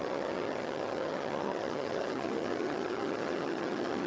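G-scale model trains running on the layout's track, a steady, unbroken running noise with no pauses.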